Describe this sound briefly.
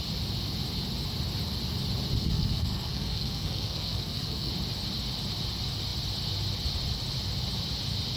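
Steady high chirring of insects in the background over a low outdoor rumble.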